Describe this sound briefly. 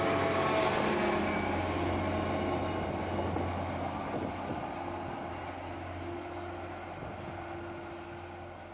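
DB class 646 (Stadler GTW 2/6) diesel multiple unit passing close by.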